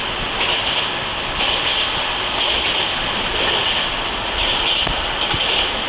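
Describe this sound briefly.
Passenger train running along the line, heard from on board: a steady rolling rumble and hiss, with repeated clacks of the wheels over rail joints at an uneven rhythm.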